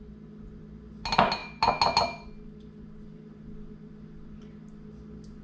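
A spoon clinks several times against a glass mixing bowl as mayonnaise is spooned in, with a short glassy ring after the strikes about a second and a half to two and a half seconds in.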